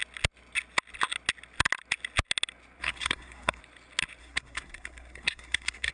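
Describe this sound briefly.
Muffled underwater sound picked up through a GoPro's waterproof housing.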